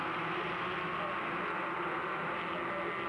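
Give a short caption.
A pack of Formula Ford 1600 racing cars, their four-cylinder Ford Kent engines at high revs, passing in a group, many engine notes overlapping and rising and falling in pitch.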